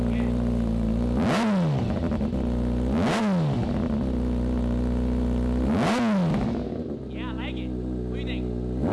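A 2019 Kawasaki ZX-6R's 636 cc inline-four idling through a newly fitted aftermarket exhaust and blipped four times: each rev rises quickly and drops back to idle, the last near the end. The note is deeper with the new exhaust.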